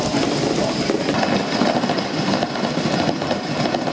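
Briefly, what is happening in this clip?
Gauge 1 model train rolling past on the layout track.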